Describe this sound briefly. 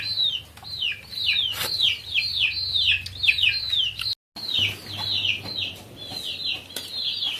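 Chicks peeping.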